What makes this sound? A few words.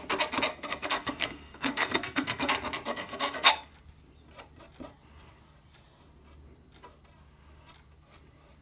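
metal file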